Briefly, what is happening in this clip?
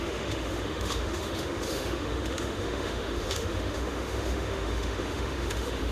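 Close-up chewing and wet squishing of rice and prawn curry eaten by hand, with a few sharp clicks scattered through. A steady low rumble runs underneath.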